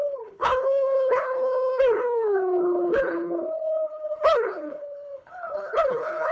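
Mastiff dogs and children howling together: several long howls held at once and overlapping, one sliding down in pitch about two and a half seconds in, broken by sharp rising-and-falling yelps every second or two.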